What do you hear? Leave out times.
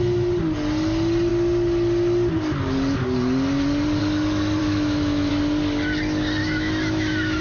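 Nissan Laurel drift car's engine held high in the revs while its rear tyres spin and squeal in a smoky burnout.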